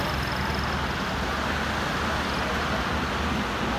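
Road traffic on a highway: buses and cars passing, a steady rush of engines and tyres with a low engine hum that eases off after about three seconds.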